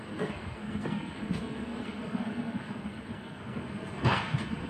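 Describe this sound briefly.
Express train coaches rolling along the track: a steady rumble with sharp metallic clanks as the wheels pass over rail joints.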